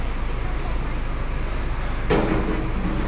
106台灣台北市大安區大學里 - Intersection
Construction noise, Demolition waste transporting bricks, The crowd on the road with the vehicle, Binaural recordings, Sony PCM D50 + Soundman OKM II
Daan District, Taipei City, Taiwan, 28 October 2013